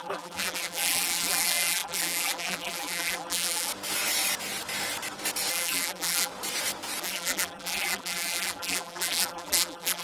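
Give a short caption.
Craft bench polisher motor running with a steady hum while its cloth buffing wheels hiss and rasp against wooden and brass parts of an antique plane being polished.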